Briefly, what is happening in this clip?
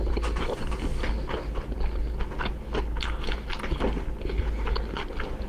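Close-miked chewing of a mouthful of food with the mouth closed: a steady run of soft, irregular wet clicks and small crunches.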